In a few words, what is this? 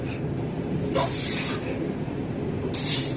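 breathing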